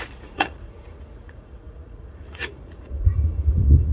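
Carpenter's pencil scratching marking lines onto a timber beam along a speed square, three short strokes. A louder low rumble on the microphone takes over near the end.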